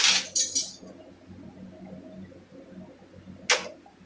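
Seasoned salt container being handled and shaken, giving a rattling swish of about a second at the start and a brief sharp one near the end, over a faint steady low hum.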